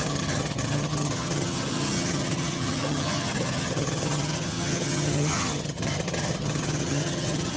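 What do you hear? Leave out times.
Honda CR500 two-stroke single-cylinder engine swapped into a 400EX quad, being ridden hard. Its pitch rises and falls over and over as the throttle is opened and let off.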